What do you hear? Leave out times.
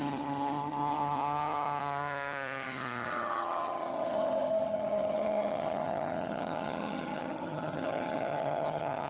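Radio-controlled scale model warbirds flying, their engines and propellers droning and sliding up and down in pitch as they throttle and pass by. For much of the time two aircraft are heard at once.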